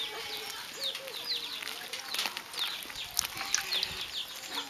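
Small birds chirping: short, high, falling chirps repeated several times a second.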